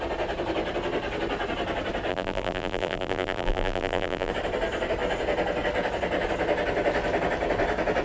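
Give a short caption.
Long G-scale model freight train rolling along the track.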